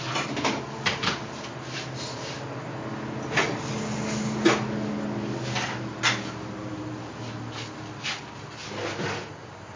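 Kitchen clatter of dishes and cupboard doors being handled: a string of sharp knocks and clinks over a steady hum that fades out about eight seconds in.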